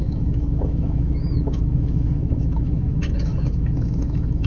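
Steady low rumble of a car cabin, with small clicks and sips as two people take turns drinking soda from a can.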